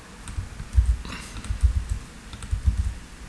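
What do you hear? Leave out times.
Typing on a computer keyboard.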